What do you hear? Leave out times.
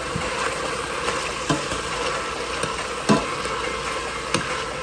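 Sliced onion and mushroom sizzling as they sauté in a stainless steel pot, being cooked until translucent, while a metal spoon stirs them and scrapes and knocks irregularly against the pot.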